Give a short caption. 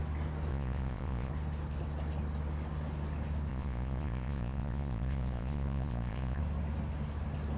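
A steady, low engine hum runs throughout over a light wash of water noise.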